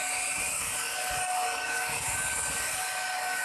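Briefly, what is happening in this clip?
Handheld electric plunge router running at speed, its bit cutting a decorative pattern into a wooden panel: a steady high motor whine over the hiss of the cut.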